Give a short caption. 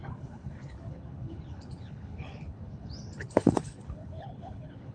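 Mango leaves and a branch rustling as they are handled.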